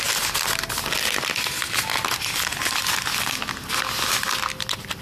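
Newspaper crinkling and crumpling as hands fold and press it into a wrapped bundle, a dense run of crackles that thins out about halfway through.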